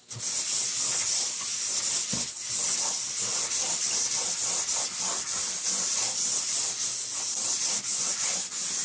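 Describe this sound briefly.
Several felt-tip markers held between the fingers scratching and scribbling across a large sheet of paper: a continuous dry, hissy scratching, broken by a few brief pauses where the tips lift off the paper.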